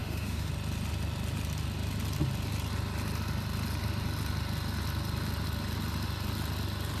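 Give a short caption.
A boat's small inboard engine running steadily at low speed, a low even throb.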